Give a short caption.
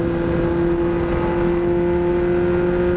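Honda Hornet 600's inline-four engine running at a steady cruise on the road, its pitch holding nearly even with only a slight rise and fall, over a steady rush of wind.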